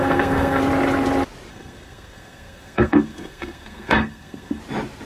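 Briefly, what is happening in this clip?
Mackerel simmering in miso broth in a pot.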